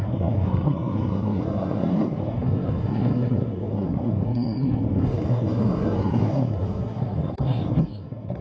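Yamaha R15 sport bike's single-cylinder engine running under way at low speed, heard close at the handlebars, with traffic around it. The sound drops in level about seven and a half seconds in.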